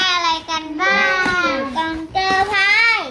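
A young girl's high voice, singing or chanting in several drawn-out, sliding phrases. A single sharp click comes about halfway through, and the voice stops shortly before the end.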